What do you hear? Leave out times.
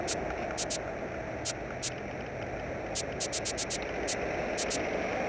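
Steady outdoor background hiss with irregular clusters of short, sharp, high-pitched ticks.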